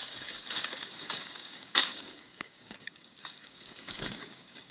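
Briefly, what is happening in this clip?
Leaves and twigs rustling and crackling as someone pushes through dense undergrowth, with a few sharp snaps scattered through it.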